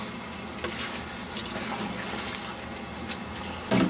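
Tomatoes cooking in a large aluminium stockpot over a propane burner: a steady hiss, with the soft sounds of a wooden paddle stirring through them, a few faint ticks, and one sharp knock near the end.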